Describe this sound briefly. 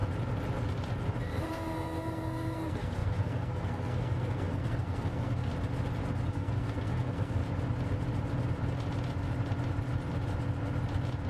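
ER2 electric train running at speed, heard from the cab as a steady rumble of wheels on rail.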